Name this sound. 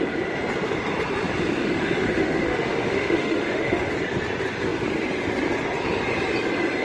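passenger train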